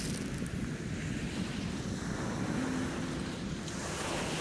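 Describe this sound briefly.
Small sea waves breaking and washing up a coarse sand and pebble shore.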